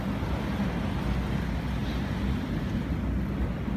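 Steady rush of a wide river flowing past the bank, mixed with wind buffeting the phone's microphone.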